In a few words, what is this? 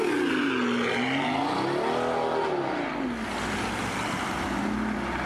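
car engine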